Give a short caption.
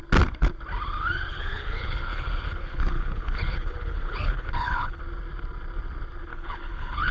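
Arrma Vorteks 4x2 RC truck's electric motor and drivetrain heard from a camera mounted on the truck: a whine that rises and falls in pitch as it speeds up and slows, over tyre rumble on paving.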